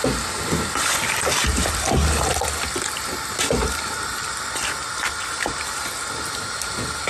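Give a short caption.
Chicken, tomatoes and spices sizzling and bubbling in a metal pot as a curry base cooks down, while a wooden spoon stirs and knocks against the pot.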